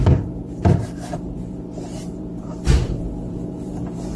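Kitchen knife cutting the crusts off slices of white bread on a plastic cutting board: sharp knocks as the blade strikes the board, two close together about half a second and half a second in and another about two and a half seconds in.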